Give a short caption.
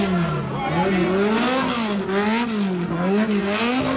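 Car engine revved hard.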